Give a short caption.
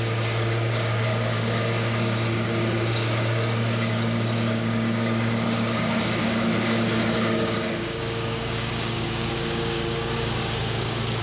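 Gravely 52-inch residential zero-turn mower's engine running steadily with the blades engaged, cutting wet tall grass and holding an even speed under the load.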